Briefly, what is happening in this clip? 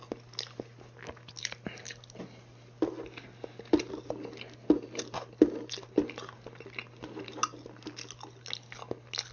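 Close-miked chewing of soft chocolate layer cake, with irregular wet, sticky mouth clicks and smacks.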